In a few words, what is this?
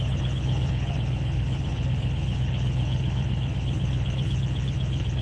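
airboat engine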